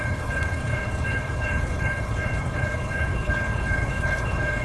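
Railroad grade-crossing warning bell ringing without a break, a steady high ringing over a low rumble.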